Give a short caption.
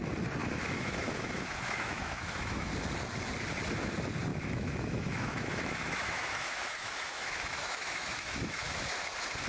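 Wind rushing over the microphone of a skier going downhill, mixed with the steady hiss of skis sliding over snow.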